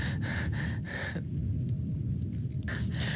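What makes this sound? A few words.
breathing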